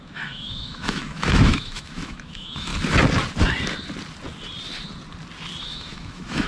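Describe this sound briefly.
Woven plastic sack rustling and crinkling as bamboo shoots are packed into it and shifted around.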